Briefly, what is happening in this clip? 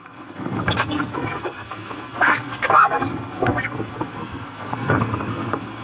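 Sea water splashing and rushing around a kayak in breaking surf, with short irregular splashes throughout.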